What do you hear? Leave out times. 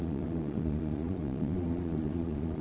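Cabin noise inside a Waratah A-set electric train running, a steady rumble of wheels on rail with a constant hum underneath, as the train pulls into a station platform.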